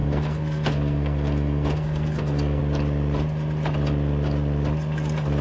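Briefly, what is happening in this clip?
Kranman Bison 11 000 mini forwarder's engine running under hydraulic load while the Jobo ST35 harvester head on its crane feeds and delimbs small thinning stems, with many sharp cracks of snapping branches.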